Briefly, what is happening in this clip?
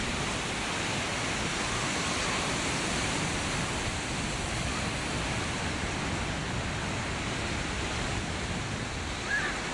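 Ocean surf breaking on a beach, a steady rush of waves, with wind buffeting the microphone.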